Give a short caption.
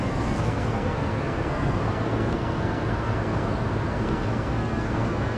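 Railway station ambience: a steady, even wash of noise with a constant low hum underneath and no distinct events.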